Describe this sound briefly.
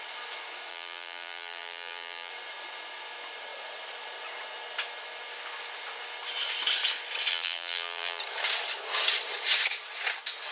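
Steel beams and crane chains being handled. A steady background hum.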